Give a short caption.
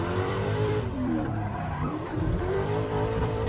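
A turbocharged Chevrolet Silverado drift truck's engine revving up and down hard through slides, with tyres squealing.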